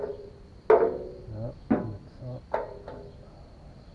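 Four sharp metallic clinks and knocks about a second apart, each ringing briefly, as hard objects are knocked together or set down. Crickets chirp steadily underneath.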